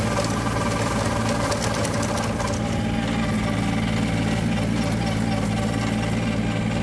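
Swaraj Target 630 tractor's three-cylinder diesel engine running steadily under load while driving a rotavator through stubble. It cuts off suddenly near the end.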